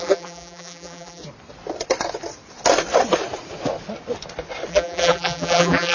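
Small-mammal live traps being checked by hand: irregular close clicks, knocks and rustling, busiest from about three seconds in.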